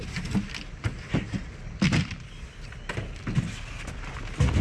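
Styrofoam cooler boxes being shifted and feet stepping about in a pickup truck bed: irregular knocks and low thumps, the loudest about two seconds in and again near the end.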